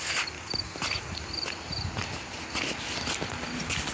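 Footsteps on pavement: a run of light, irregular scuffs and ticks, with crickets chirping faintly in the background.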